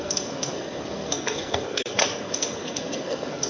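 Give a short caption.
Computer mouse clicking at irregular intervals, single clicks and quick pairs, over a steady background noise.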